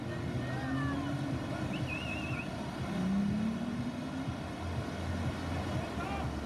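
Steady rushing of whitewater through a canoe slalom channel, with people's voices in the distance and a low steady hum underneath.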